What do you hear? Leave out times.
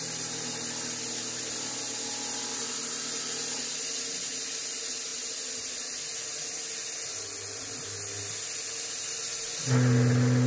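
Precision Matthews PM-25MV mill, converted to CNC, cutting a pocket in a hard jaw with an end mill: a steady spraying hiss from the coolant nozzle aimed at the cutter, over a steady machine hum.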